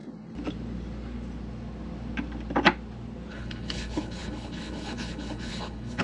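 A hand rubbing and tapping on a varnished teak bulkhead panel, with one sharp knock about two and a half seconds in. Under it a steady low hum starts just under half a second in.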